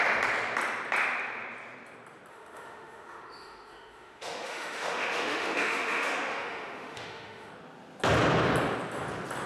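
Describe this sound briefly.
Table tennis ball being hit back and forth in doubles rallies: quick sharp clicks of the ball off the bats and the table, in runs with short breaks between points.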